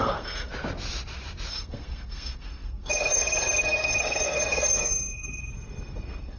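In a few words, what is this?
telephone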